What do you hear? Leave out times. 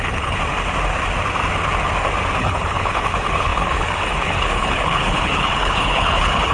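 Several battery-powered Thomas & Friends toy trains running on plastic track.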